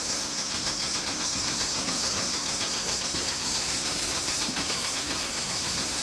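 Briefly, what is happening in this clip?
Steam sawmill engines and boiler running: a steady hiss of steam over the rapid, even beat of the engines.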